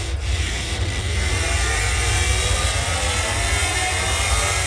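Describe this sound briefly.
Ambient soundtrack of a fulldome planetarium show: a deep, steady rumble under a wash of noise.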